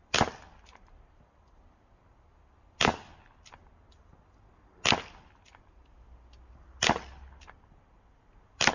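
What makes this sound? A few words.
air gun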